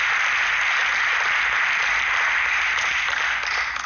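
Audience applauding steadily, the clapping dying away near the end with a few last separate claps.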